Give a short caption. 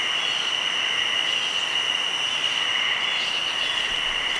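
Night insects trilling steadily at a high pitch.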